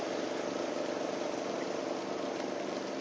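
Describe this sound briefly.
A moving bicycle on wet asphalt: a steady hum and hiss from the tyres and drive that holds an even pitch.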